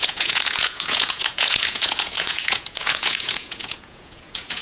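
Foil wrapper of a Yu-Gi-Oh Extreme Victory booster pack crinkling as it is torn open and the cards slid out, a dense crackle that stops about three and a half seconds in, with one more short crinkle near the end.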